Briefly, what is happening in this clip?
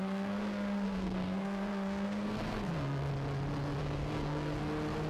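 BMW 318ti Cup race car's four-cylinder engine heard from inside the stripped cabin, held at high revs under load.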